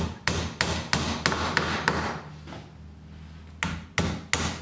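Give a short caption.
Claw hammer striking wooden pegs into the joints of a softwood window frame.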